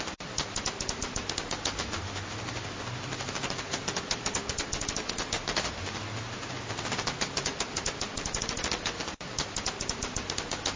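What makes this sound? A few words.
bat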